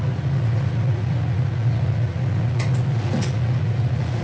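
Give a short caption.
Metal lathe running slowly with a steady motor hum while a hand die in a die stock cuts an 8 TPI thread on a 1-inch steel bar.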